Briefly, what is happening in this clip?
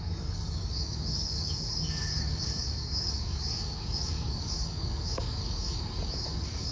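Insects trilling steadily in high, pulsing bands over a faint low rumble.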